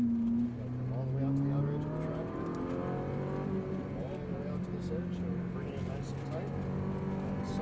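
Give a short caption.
Ferrari 458 Italia's 4.5-litre V8 accelerating hard, heard from inside the cabin.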